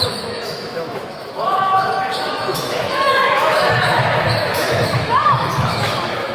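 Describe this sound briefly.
Basketballs bouncing on a hardwood gym floor, with players' and spectators' voices echoing in a large hall.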